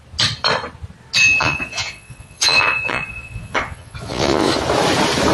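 Hard objects clinking and knocking as things are picked up and set down on a stone floor, one of the knocks leaving a thin ringing tone for a couple of seconds. In the last seconds, a steady rustling, scraping noise as a woven sack is shifted across the floor.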